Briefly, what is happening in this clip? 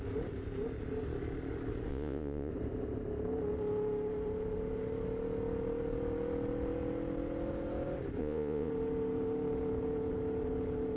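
Aprilia RSV4 Factory's V4 engine through an SC-Project CRT exhaust, heard on board at highway speed.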